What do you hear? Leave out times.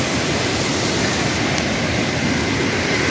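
Steady rushing of a flowing river stream, an even, loud wash of water noise.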